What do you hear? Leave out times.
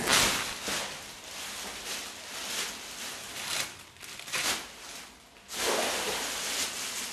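Plastic bin bag rustling and crinkling loudly as it is handled and filled, in uneven bursts of crackle.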